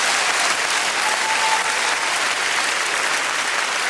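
Theatre audience applauding: steady, dense clapping from a large crowd.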